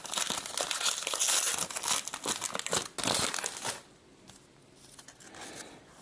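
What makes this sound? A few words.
card pack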